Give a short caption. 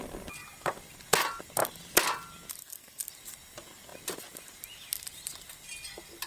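A kitchen knife clicking against a wooden cutting board in quick, regular strokes as food is sliced, after a few knocks as the board is set down on a wooden table.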